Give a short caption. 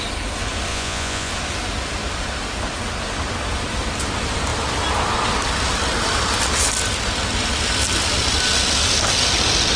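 Class 182 'Gagarin' electric locomotive hauling a freight train past at low speed: a steady running noise that grows louder as it nears.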